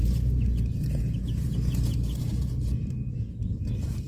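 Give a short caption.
Chickens clucking in the background, with dry leaves in a nest rustling and crackling as a hand moves among the eggs, over a steady low rumble.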